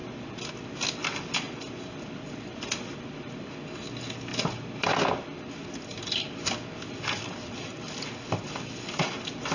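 Scattered short crinkles and rustles from a plastic oven baking bag and foil roasting pan as hands work on a raw turkey, the loudest about four and a half seconds in.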